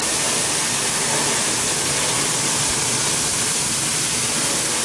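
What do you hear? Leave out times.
12 kW fiber laser cutting head cutting thick brass and aluminium plate: a steady hiss from the cutting jet.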